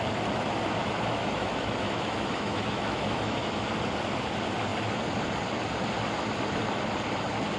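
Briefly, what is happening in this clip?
Water pouring over a low dam spillway into the pool below: a steady, even rushing.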